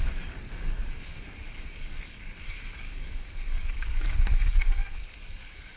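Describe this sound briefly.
Wind rumbling over the camera microphone together with mountain bike tyres running over a dirt singletrack and the bike rattling over bumps. It grows louder as the ride picks up speed downhill.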